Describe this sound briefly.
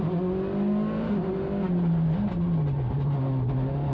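VW Polo GTI R5 rally car's turbocharged 1.6-litre four-cylinder engine at full stage pace, its revs climbing and dropping through gear changes and lifts.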